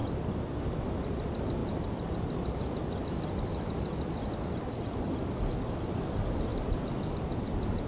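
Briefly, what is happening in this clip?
Outdoor ambience: a steady low rushing noise, with a fast, high, evenly pulsed chirping trill that runs in long stretches broken by short pauses.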